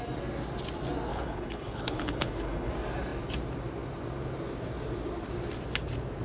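Steady low indoor room hum, with a few sharp clicks and taps: two close together near the middle and a fainter one later.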